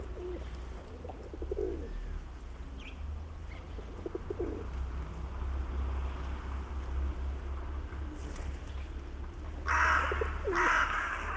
Birds in the city
recorded on zoom h4n + roland cs-10em (binaural recording)
птицы в одном из дворов города Северодвинска